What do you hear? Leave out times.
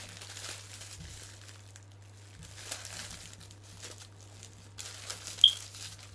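Plastic bubble wrap crinkling and rustling as it is handled and pulled off action figures.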